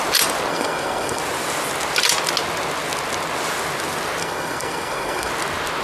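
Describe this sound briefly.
Remington 700 bolt-action rifle being worked between shots.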